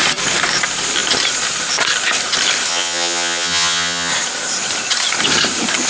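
Elephant calf giving a low, growly rumble around the middle, among scattered sharp crackles and snaps, the loudest about two seconds in.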